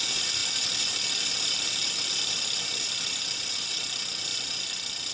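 A steady, high hiss of noise with no tone or rhythm in it, easing off slightly over the seconds.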